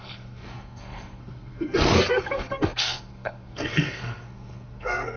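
Sudden loud vocal outburst close to the webcam microphone about one and a half seconds in, followed by several shorter bursts of breath and voice, over a steady low hum.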